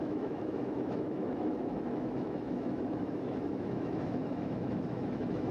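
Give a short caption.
Interurban tram running along the line, heard from the driver's cab.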